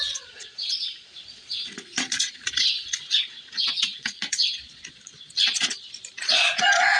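A cat chewing food, with irregular sharp crunches. Bird calls sound over it, a louder burst of calling near the end.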